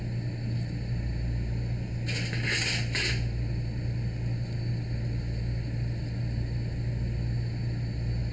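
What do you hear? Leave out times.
Small handling noises from a camera lens being taken apart.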